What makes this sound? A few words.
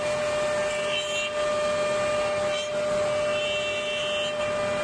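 tenoning machine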